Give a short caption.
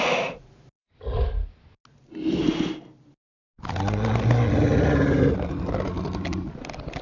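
Monster roars.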